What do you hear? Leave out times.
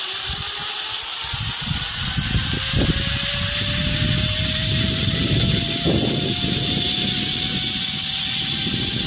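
Zipline trolley's pulleys running along the cable: a whine that rises steadily in pitch as the rider gathers speed.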